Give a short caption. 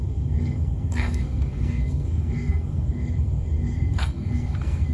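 Light clicks and taps from a plastic paint bottle and a resin tumbler being handled, scattered over a steady low hum with a faint regular pulse.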